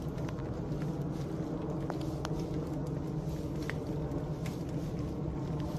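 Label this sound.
car engine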